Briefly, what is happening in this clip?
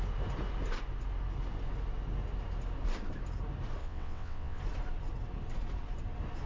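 Caterpillar 3406B diesel engine of a cabover semi running under way, heard inside the cab as a steady low drone with road and wind noise.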